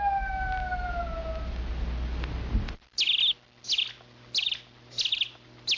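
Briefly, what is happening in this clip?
An animal howling.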